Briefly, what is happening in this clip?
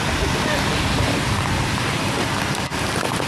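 Indistinct voices over a steady hiss of background noise.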